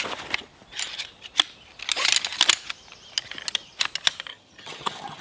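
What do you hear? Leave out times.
A folding camp chair being set up by hand. Nylon fabric rustles as the stuff sack comes off and the camo seat is pulled on, and the metal frame's legs give a series of sharp clicks and clacks as they are unfolded.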